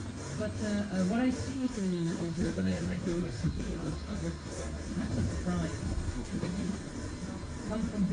neoscenes: killertv fragment
A short fragment from the premiere episode of KillerTV with the Waag Society in their new pakhuis de Zwijger studio
Amsterdam, The Netherlands, 14 March, ~13:00